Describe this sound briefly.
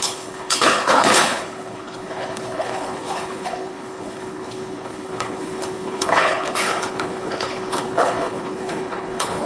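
Screwdriver work on a sealing machine's metal upper mold assembly: scattered small clicks and clinks of the tool and screws against metal parts as the screws are driven in.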